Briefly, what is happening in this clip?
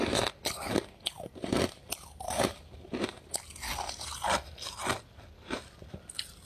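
Freezer frost being bitten and chewed close to the microphone.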